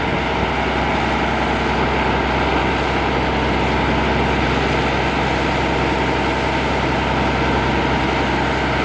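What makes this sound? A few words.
wood chipper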